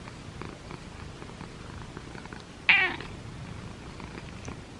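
Domestic cat purring as its head is stroked, with one short meow about three seconds in that falls quickly in pitch.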